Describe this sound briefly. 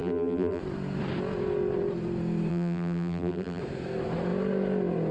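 Kawasaki Ninja 250 Fi parallel-twin engine under riding load.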